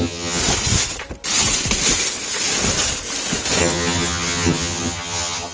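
Thin plastic shopping bags rustling and crinkling as a boxed toy is pulled out of them, with a few soft knocks of the cardboard box.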